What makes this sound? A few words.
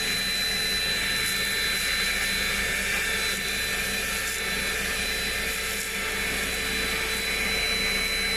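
car vacuum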